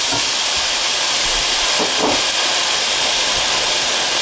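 Ground spice masala and onions sizzling in hot oil in a pot, a steady hiss, with a couple of faint scrapes of a wooden spatula stirring.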